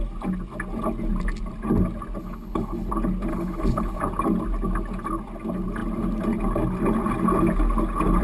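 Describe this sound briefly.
A canoe being hauled by hand through a shallow, stony river: water runs and splashes along the hull throughout.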